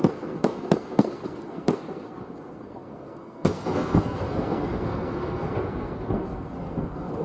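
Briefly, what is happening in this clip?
A 10-inch (10-gō) aerial firework shell with rising small-flower attachments.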